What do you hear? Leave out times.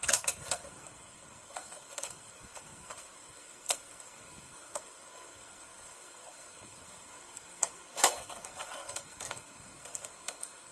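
Irregular light clicks and metallic clinks of hands working a mower carburetor's float bowl and bowl nut, seating the nut's rubber gasket in its groove.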